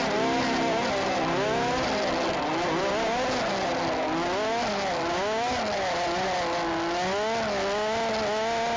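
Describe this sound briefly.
1:5-scale RC buggy's Zenoah two-stroke engine revving up and down over and over under throttle as the buggy is driven hard.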